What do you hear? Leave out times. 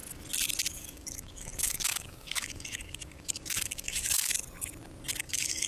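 Hands handling smartwatch packaging: thin paper and plastic wrapping rustling and crinkling, with scattered light scrapes and taps against the cardboard box insert, on and off throughout.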